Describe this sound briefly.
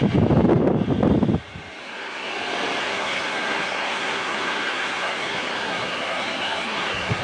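Handheld hair dryer blowing steadily on a boy's hair.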